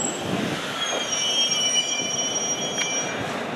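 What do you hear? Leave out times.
JR Central 313-series electric train braking to a stop at a platform: a low rolling rumble.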